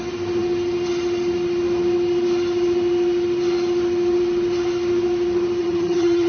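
A CNC router's 9 kW air-cooled ATC spindle running at speed with a steady, even whine. A faint swish recurs a little more than once a second over it.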